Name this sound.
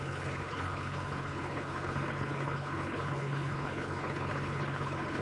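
model tractor motor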